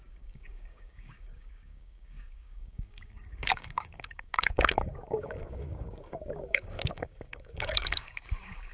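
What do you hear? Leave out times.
Pool water sloshing and splashing against a camera in a waterproof case at the surface.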